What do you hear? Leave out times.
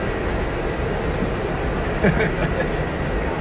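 Steady background noise inside an Airbus A380 cabin.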